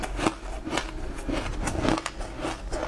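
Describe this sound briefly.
Crunching and chewing of frosty blue ice chunks bitten off a large block.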